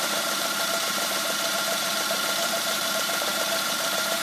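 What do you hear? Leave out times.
Sewing machine running steadily, stitching dense satin-stitch embroidery.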